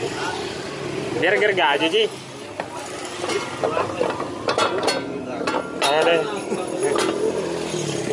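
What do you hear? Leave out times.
Metal tools and parts clinking and clicking during hands-on work on a scooter's engine.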